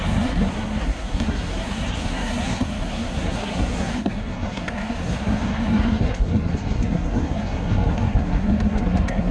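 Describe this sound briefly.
Steady wind rush and low rumble buffeting the microphone of a camera moving with a bicycle racer at speed.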